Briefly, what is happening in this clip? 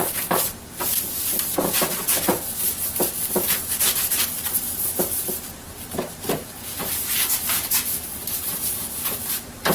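A gloved hand rubbing paste wax onto a hand saw's steel blade: steady rubbing and light scraping over the metal.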